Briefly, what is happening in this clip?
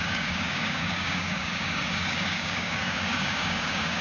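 Claas Lexion 760 TT combine harvester working under load as it harvests maize with a nine-row Geringhoff corn header: a loud, steady drone of engine and machinery that holds constant throughout.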